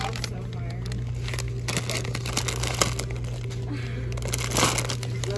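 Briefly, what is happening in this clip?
Plastic instant-noodle packets crinkling and rustling as they are picked up and handled, in irregular bursts, over a steady low hum and indistinct background voices.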